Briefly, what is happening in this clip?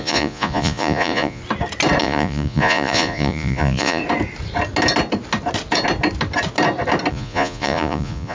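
Ratcheting combination wrench turning a nut on a car's front lower control arm, its pawl clicking in quick short runs with each back-swing of the handle.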